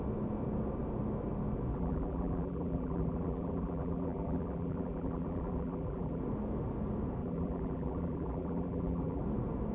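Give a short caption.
Steady cabin noise of a Canadair CRJ200 regional jet in flight: rushing air with the hum of its rear-mounted turbofan engines.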